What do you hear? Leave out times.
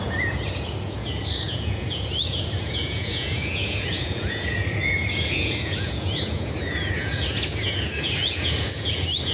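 Steady outdoor ambience with a low rumble and a few short sharp noises.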